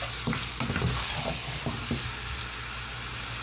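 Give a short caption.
Beef pieces and browned onions sizzling in hot oil in a nonstick pan, stirred with a wooden spatula that knocks and scrapes against the pan at irregular moments.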